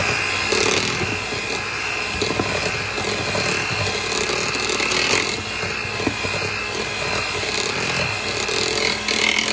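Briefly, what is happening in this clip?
Electric hand mixer running steadily at one speed with a constant high whine, its beaters beating an egg into creamed butter and sugar. A few knocks are heard along the way.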